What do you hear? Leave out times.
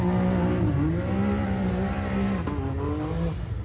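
Side-by-side UTV engine revving up and down again and again as it is driven up a steep rocky hill climb, the pitch swooping up and falling back.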